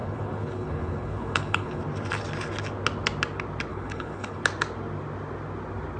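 Small hard plastic toy cooking pot and its plastic lid and insert being handled, giving a run of light sharp clicks and taps, about a dozen, from early on until about five seconds in.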